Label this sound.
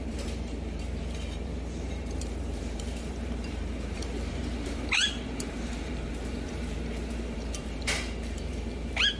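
parrot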